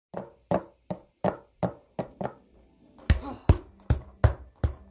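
Footsteps for walking toys: a run of sharp taps about three a second. Seven lighter steps come first, then six louder, deeper steps from about three seconds in.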